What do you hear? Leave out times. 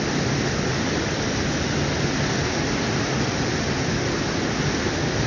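Creek water rushing over and between boulders in small cascades, a steady rush of white water.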